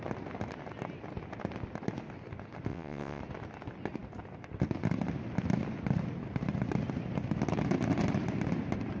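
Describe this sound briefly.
Fireworks display.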